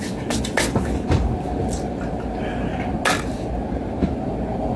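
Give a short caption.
Light clicks and taps from small objects being handled close to the microphone.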